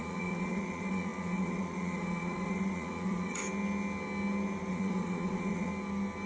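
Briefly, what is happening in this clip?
Ankarsrum Original Assistant stand mixer running at a steady speed, its motor and drive giving a steady hum with a whine over it as the bowl turns with the roller mixing flour and water.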